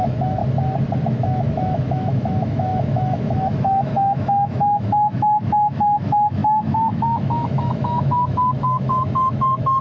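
Glider variometer beeping in a climb: short beeps about three to four a second, rising in pitch and quickening through the second half as the climb strengthens while circling in a thermal. Under it, the steady rush of airflow around the ASK 21's cockpit.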